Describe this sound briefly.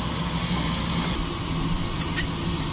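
Steady mechanical hum of machinery running while a live steam locomotive is fired up.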